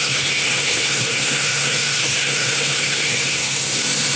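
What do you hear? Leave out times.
CNC milling machine cutting tough pitch copper with a 2 mm NS Tool DHR237R radius end mill spinning at 12,000 rpm, sprayed with oil mist. A steady hiss of the mist spray sits over a low running hum and a faint steady tone.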